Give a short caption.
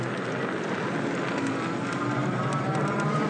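Fat tire electric trike riding on hard-packed sand: a steady rush of tire and wind noise.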